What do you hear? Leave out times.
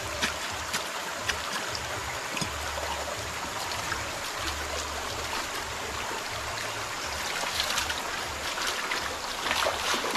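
Shallow stream running over rocks, with frequent small knocks and splashes as hands scoop and stir gravel and mud in the water.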